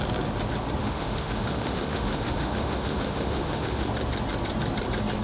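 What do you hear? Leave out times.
Fine-mesh sieve tapped rapidly by hand while sifting cocoa powder.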